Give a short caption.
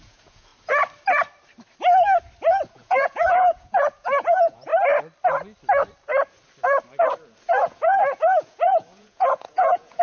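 Beagles baying as they run a rabbit's scent line.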